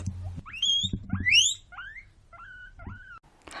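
Guinea pigs wheeking: a run of about six short, high squeals, the first few sweeping steeply upward in pitch, the last ones shorter and flatter, the excited call of guinea pigs expecting a treat.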